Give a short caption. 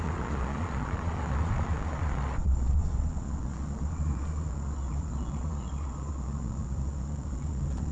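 Outdoor ambience with a steady high-pitched insect trill and a light background hiss. A few short knocks and small plastic clicks come and go as Lego pieces are handled and pressed together.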